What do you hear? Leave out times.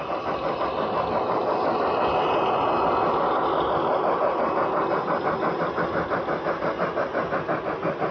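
Sound decoder of a KM1 model of the DB class 50.40 Franco-Crosti steam locomotive playing steady, rapid steam chuffing through its onboard speaker as the model runs.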